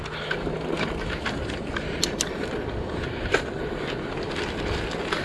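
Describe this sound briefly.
Riding noise from a bicycle's handlebar-mounted action camera: steady rumble of tyres on asphalt with wind, and scattered small clicks and rattles.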